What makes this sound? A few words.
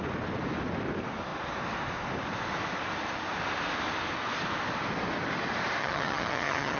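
jet engine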